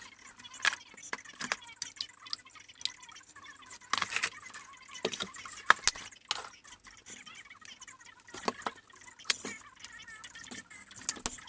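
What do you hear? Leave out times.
Unpacking noise: a cardboard box and a hard plastic carry case being handled, with small accessories and a staple pack picked up and set down on a table, giving many irregular clicks, taps and rustles.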